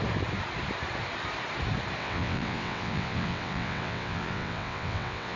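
Heavy rainstorm with strong wind: rain falling hard on a corrugated metal roof as a steady loud rush, with a gusting low rumble of wind.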